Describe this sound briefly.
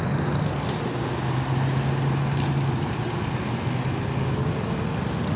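Cars driving past on a street, their engines running.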